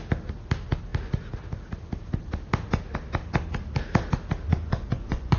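Light, sharp clicks or taps, several a second and irregularly spaced, over a faint low hum.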